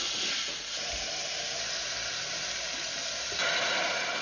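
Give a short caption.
A few knocks of a knife on a wooden chopping board.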